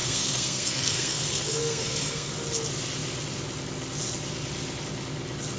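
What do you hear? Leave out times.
Dosa batter of wheat flour and rava sizzling as it hits a hot dosa griddle and is spread round with a ladle.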